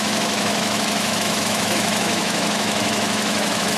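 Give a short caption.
Vibratory finishing bowl running, its load of triangular ceramic tumbling media churning round the bowl with a steady, loud rattling hiss over a constant machine hum.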